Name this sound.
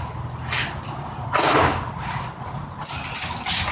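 spray bottle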